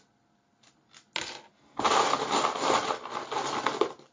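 Loose plastic Lego bricks clattering as a hand rummages through a plastic storage tub of pieces: a few single clicks, then a dense rattle from about two seconds in until shortly before the end.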